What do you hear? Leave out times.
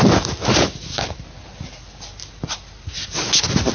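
Close handling noise: scattered soft clicks, taps and rustles as a hand moves a book and fleecy fabric brushes against the phone.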